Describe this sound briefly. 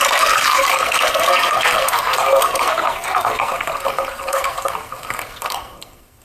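Thick blended lemon pulp and juice poured in a heavy stream into a plastic mesh strainer over a plastic basin, splashing and gurgling as it fills the sieve.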